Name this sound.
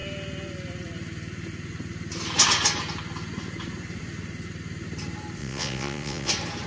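sheep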